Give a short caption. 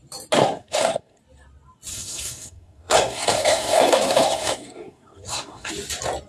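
Plastic bags rustling and crinkling as they are handled, together with potting soil being worked by hand. Irregular rustles come and go.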